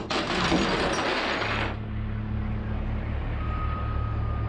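Metal clattering and jingling for about two seconds, then a heavy tow truck's diesel engine running steadily, with a long steady warning beep coming in about three and a half seconds in.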